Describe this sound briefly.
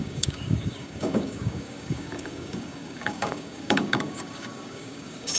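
PVC electrical conduit pipes being handled and fitted into couplings against the steel rebar mesh of a roof slab: scattered light knocks and clicks, irregular.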